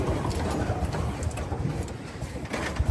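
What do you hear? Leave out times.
Automatic plug crimping production line running.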